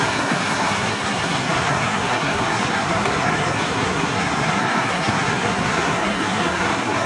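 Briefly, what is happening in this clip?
Large in-line marine diesel engine running under way in a ship's engine room: a loud, steady machinery din that does not change.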